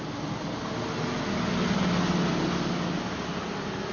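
Road traffic: a passing vehicle's engine hum swells to a peak about halfway through, then fades, over a steady background of street noise.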